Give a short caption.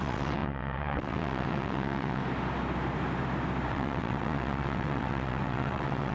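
Piper PA-18 Super Cub's piston engine and propeller running at a steady drone, heard from inside the cabin.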